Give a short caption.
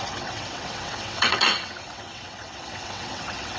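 Ground beef in ketchup sauce simmering in a pot with a steady bubbling hiss, stirred with a wooden spoon.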